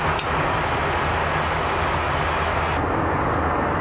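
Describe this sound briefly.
Steady Airbus A320 cockpit noise: a constant rush of air with a low hum and a few faint ticks.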